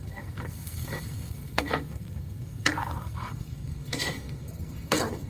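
Sauce sizzling in a wok as tulingan pieces simmer and the sauce cooks down, with a metal spatula scraping and tapping against the pan several times.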